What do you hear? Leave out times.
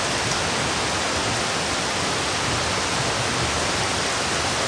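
Steady rain falling, an even hiss.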